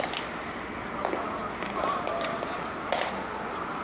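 Several sharp pops of a baseball smacking into leather baseball gloves during a game of catch, the loudest a close pair about three seconds in.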